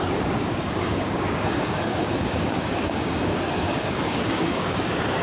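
Steady, even rush of a tall waterfall plunging onto rocks.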